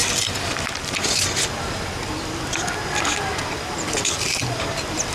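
Small red onions being peeled and trimmed against a hand-held cleaver: scattered crisp clicks and crackles of papery onion skin and blade, irregular rather than rhythmic. The sharpest click comes about half a second in.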